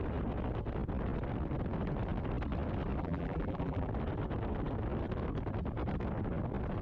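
Steady road noise of a car driving: tyre rumble and wind noise heard from inside the car, with no changes.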